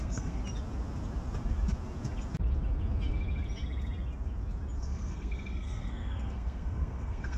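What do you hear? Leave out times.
Several birds chirping and calling over a steady low rumble.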